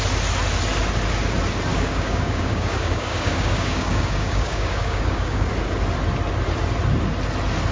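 Steady low rumble of a boat under way, with wind buffeting the microphone.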